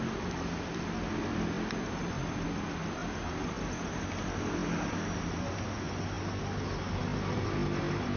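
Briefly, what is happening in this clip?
Steady low hum of a running motor vehicle engine.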